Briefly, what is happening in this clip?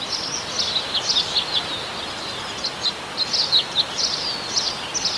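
Many small birds chirping and singing at once, a dense run of overlapping high chirps over a steady hiss.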